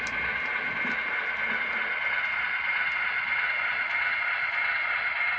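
Model diesel locomotive's electric motor and gearing running with a steady high whine and hiss as it pulls a short freight past, with a few faint ticks from the wheels on the track. The whine drops slightly in pitch near the end.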